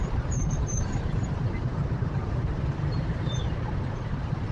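Steady low rumble of a traffic jam: motorcycle and car engines idling and creeping forward close by.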